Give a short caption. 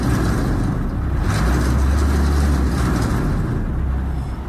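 Cummins diesel engine of a 2000 International 2574 dump truck running steadily while its hydraulic hoist raises the dump bed.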